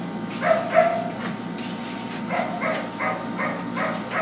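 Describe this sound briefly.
A small dog yapping off and on in short, high barks: a pair, another pair.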